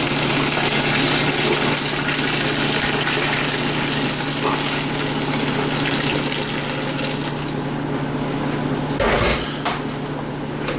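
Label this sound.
liquid pouring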